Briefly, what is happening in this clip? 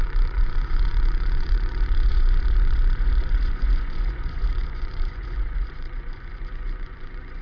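Land Rover Discovery driving along a rough track, engine and road noise heard muffled through the bonnet-mounted GoPro's sealed housing.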